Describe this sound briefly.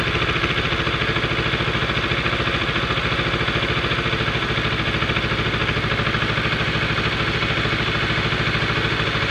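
Motorcycle engine idling steadily while the bike stands still.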